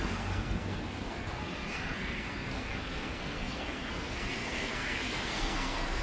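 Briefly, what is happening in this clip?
Urban road traffic: cars and a city bus passing along the street.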